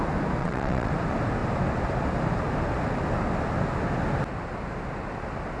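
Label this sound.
waterfall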